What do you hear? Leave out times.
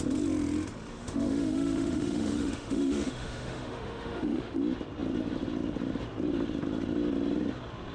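Dirt bike engine running hard on a trail ride, revving up and dropping back again and again as the throttle is opened and chopped.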